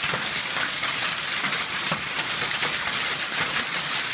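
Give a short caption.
Hail and heavy rain pelting down: a dense, steady hiss full of small, sharp clicking impacts.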